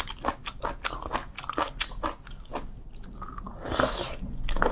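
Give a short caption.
Close-miked biting and chewing of raw geoduck sashimi.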